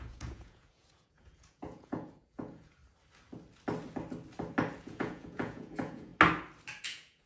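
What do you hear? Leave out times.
Rolling pin rolling out parotta dough on a countertop: a quick run of short rolling strokes and knocks.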